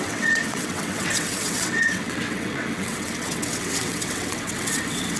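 Short-beaked echidna rustling and scratching through dry leaf litter and gravel as it forages, with soft scattered crackles.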